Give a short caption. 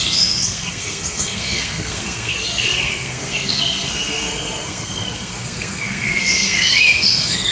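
Common nightingale singing, a continuous run of varied phrases.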